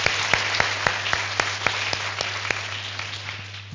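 Audience applauding, with one nearby pair of hands clapping in a steady beat of nearly four claps a second; the applause fades away near the end.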